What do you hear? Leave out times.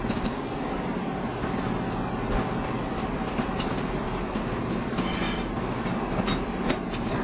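Steady low mechanical hum of tyre-shop work.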